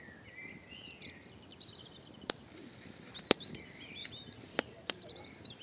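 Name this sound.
fire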